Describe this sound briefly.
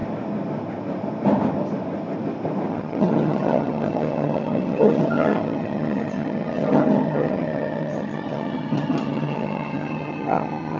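Inside a JR Kyushu 305 series motor car on the move: a steady running rumble with wheels clacking over rail joints.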